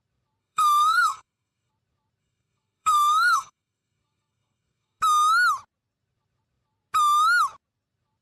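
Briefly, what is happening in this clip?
Asian koel calling.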